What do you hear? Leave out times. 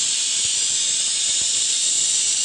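Stovetop pressure cooker whistling: steam jets out from under its weight valve with a steady, high hiss, the sign that the cooker is at full pressure.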